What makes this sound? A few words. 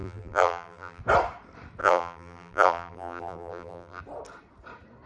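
dog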